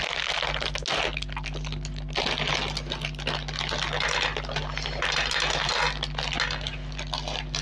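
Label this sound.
chewing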